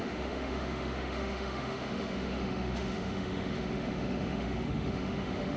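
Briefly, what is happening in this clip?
Diesel engine of a Kato SR-250R rough-terrain crane running steadily under load while it hoists bulk bags, its engine note shifting down and up a few times as the lift is worked.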